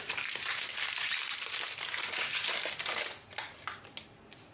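Plastic ink-cartridge packet crinkling and rustling as it is opened and the cartridge pulled out, dying down to a few sharp crackles in the last second or so.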